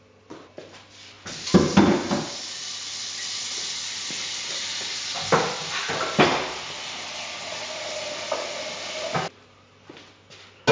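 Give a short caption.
Kitchen cooking sounds.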